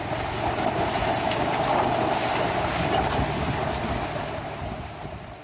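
Pickup truck driving through a rocky creek: rushing, splashing water churned up by its tyres, fading out near the end.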